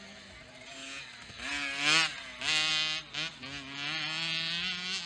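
Small youth motocross bike's engine revving in bursts as the rider works the throttle, the pitch climbing and dropping again. The revs are loudest about two and three seconds in.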